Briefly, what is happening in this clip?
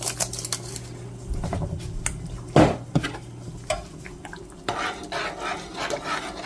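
Homemade chicken spice shaken from its container over a pan of simmering dumplings.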